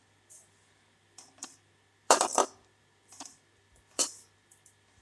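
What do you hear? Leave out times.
Metal spatula scraping and clinking against a metal kadai while stirring torn bread pieces frying in ghee.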